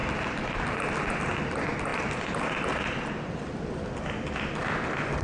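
Arena crowd clapping and cheering, dying down about three and a half seconds in. Then sharp clicks of a table tennis ball being struck during a rally, with a heavy thump near the end.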